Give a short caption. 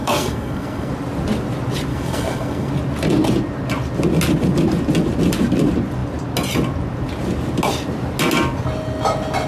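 Long-handled metal ladle scraping and clanking against a large iron wok as greens and sliced pork are stir-fried over a high flame, with the burner and sizzling food making a steady noise beneath.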